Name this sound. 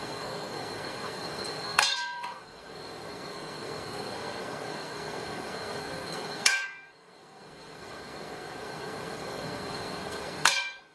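frying pan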